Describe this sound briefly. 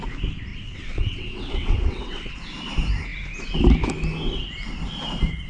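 Small birds chirping and twittering continuously in short, high calls, over a low outdoor rumble. There are a few low thumps and knocks.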